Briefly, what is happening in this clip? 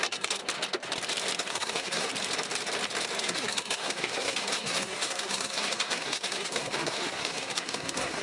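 Hail and heavy rain pelting a car's roof and windshield, heard from inside the car.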